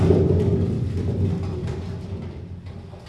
Méry-sur-Oise, France - Messing around abandonned stuff in a underground Quarry
Messing around abandonned stuff in a underground Quarry
On trouve toute sorte d'objets dans les carrières abandonnées d'Hennocque.
Un baril rouillé, des planches, des étagères...
Playing with somes rusty Oil drum and old props in a abandoned underground Quarry.
The floor is wet.
no objects were harmed in the making of this recording.
/zoom h4n intern xy mic
8 April 2015, 05:45